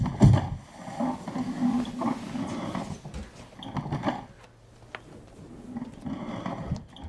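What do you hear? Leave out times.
Voices without clear words, with several thumps and knocks.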